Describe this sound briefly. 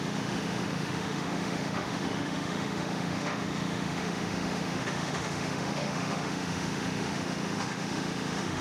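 The six-cylinder Hino diesel engine of a Kobelco SK400DLC-10E high-reach demolition excavator runs steadily under load. Over it come scattered knocks and crunching of concrete and brick debris as the boom-tip crusher breaks into the wall.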